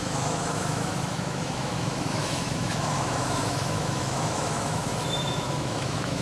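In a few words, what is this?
vehicle engine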